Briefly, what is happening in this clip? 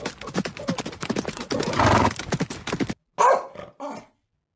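A short rising call.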